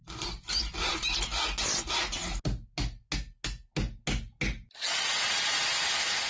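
A sequence of workshop tool sounds: hand-tool scraping, saw-like strokes, then a quick run of about eight sharp strikes, roughly three a second. Then a power tool runs steadily with a faint high whine for about two seconds and cuts off.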